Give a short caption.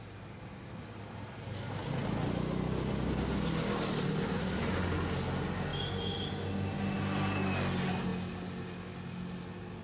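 A motor vehicle passing along the road.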